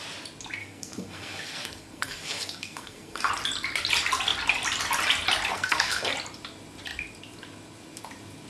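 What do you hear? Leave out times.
Hands swishing and splashing water in a stainless steel tray, stirring slime powder into it, with two longer stretches of sloshing and many short splashes and drips in between.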